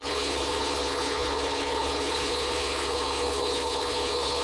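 Electric air compressor running steadily to fill its tank, a constant mechanical hum with several steady tones. It cuts in a moment after the start.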